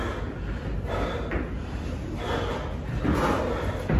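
A person breathing hard from the exertion of burpees and jogging in place, a series of heavy breaths, with footfalls on a rubber gym mat. About four seconds in, a sharp thud as hands slap down on the mat going into a burpee.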